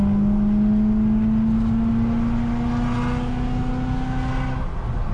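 BMW E92 M3's V8 through a titanium cat-back exhaust, heard from inside the cabin, pulling under throttle with the revs climbing slowly and steadily. The engine note falls away near the end as the throttle eases off.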